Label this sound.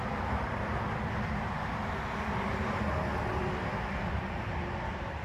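background noise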